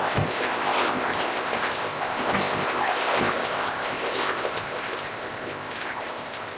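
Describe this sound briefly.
Rushing water ambience.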